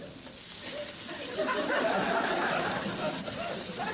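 Dandelion greens sizzling steadily with pancetta and garlic in a sauté pan. Many overlapping voices from a studio audience rise about one and a half seconds in and fade again.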